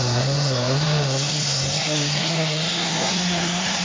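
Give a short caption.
Modified International diesel farm tractor pulling a weight-transfer sled at full throttle, running loud and steady under load.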